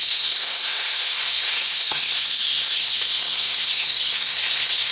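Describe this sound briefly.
Pack rat frying in grease in a cast-iron skillet.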